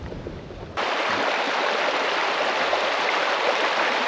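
Shallow river water rushing over a gravel and cobble bed, a steady, even rush that starts abruptly about a second in; before that only a faint background.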